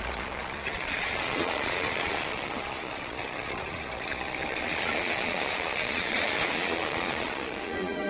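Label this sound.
water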